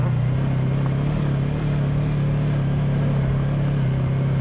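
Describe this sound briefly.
Yamaha YZF-R3 motorcycle's parallel-twin engine running steadily while riding on gravel.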